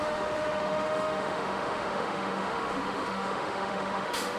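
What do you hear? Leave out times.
Cabin sound of a 2008 New Flyer C40LFR transit bus under way, with its Cummins Westport ISL-G natural-gas engine and Allison B400R6 automatic transmission pulling.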